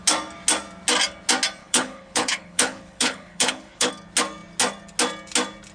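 Hammer blows on a chisel driven into a rusted exhaust pipe stub at a catalytic converter outlet. The sharp metallic strikes come steadily, about two and a half a second, each ringing briefly, with a quick flurry of lighter taps near the end. The pipe is being chiseled so it caves in and can be pulled out without harming the converter.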